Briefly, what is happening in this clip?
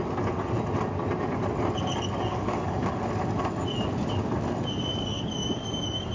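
Vintage electric streetcar running along street rails, wheels and running gear giving a steady rolling noise.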